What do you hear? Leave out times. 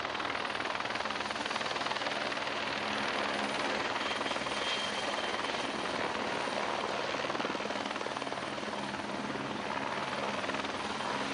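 Eurocopter Fennec military helicopter flying low: steady rotor and turbine noise with a thin high whine.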